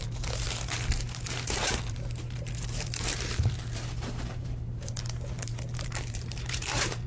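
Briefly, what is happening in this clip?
Foil trading-card pack wrappers crinkling and tearing as packs are ripped open by hand, in several irregular bursts.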